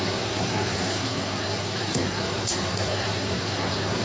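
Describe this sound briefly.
A hand mixing batter in a steel bowl, with a few sharp clicks of bangles and fingers against the steel, over a steady low hum.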